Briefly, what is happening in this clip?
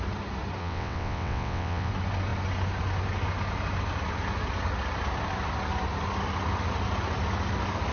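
Diesel engines of a stationary KiHa 185-series railcar idling, a steady low hum.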